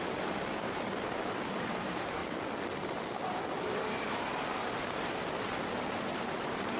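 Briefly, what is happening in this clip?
Wind rushing loudly over the microphone of a fast-moving Yamaha inline-four sport motorcycle, with the engine's note underneath rising and falling a few times as the rider accelerates and eases off through the bends.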